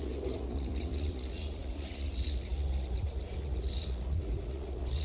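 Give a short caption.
Forest ambience.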